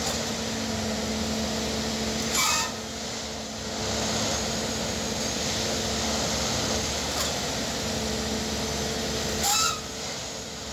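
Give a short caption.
Plasser & Theurer Unimat 08-4x4/4S track tamping machine working, its engine and hydraulics giving a steady hum.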